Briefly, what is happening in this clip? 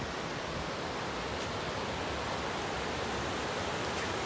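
Small waterfalls and rapids cascading over rock ledges: a steady rush of water.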